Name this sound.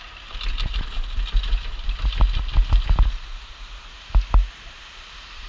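chairlift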